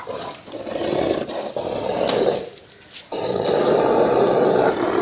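Sacrificial bull lying on the ground after its throat has been cut, making two long, rough, rasping groans; the second starts suddenly about three seconds in.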